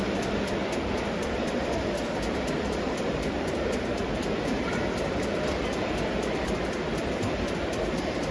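Model train running on an exhibition layout, a rapid string of light clicks from its wheels on the track over the steady din of a busy show hall.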